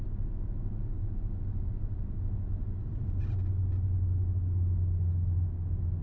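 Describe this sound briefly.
Audi Q7 driving: steady low road and engine rumble.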